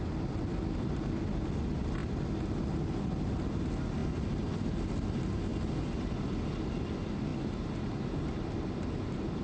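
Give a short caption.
Boeing 767 cabin noise during landing, a steady loud rumble of engines and airflow.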